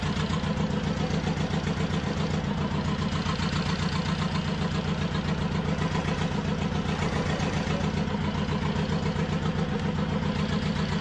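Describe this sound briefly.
Fishing boat's engine idling steadily, a low, rapid, even chugging.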